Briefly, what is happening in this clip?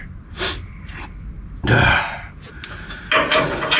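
A man breathing hard as he works.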